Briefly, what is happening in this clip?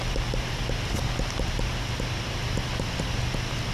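Stylus tapping and clicking on a tablet screen during handwriting.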